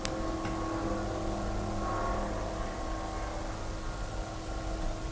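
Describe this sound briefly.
A light propeller airplane's engine droning steadily in the background, its pitch shifting slightly as it flies.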